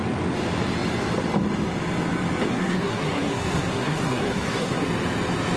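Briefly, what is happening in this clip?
Hitachi ZX690LCH-6 mining excavator's diesel engine and hydraulics running steadily under load as it digs and swings with blasted granite.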